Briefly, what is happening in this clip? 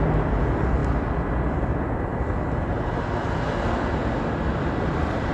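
Steady low rumbling background noise with a faint, constant high-pitched tone.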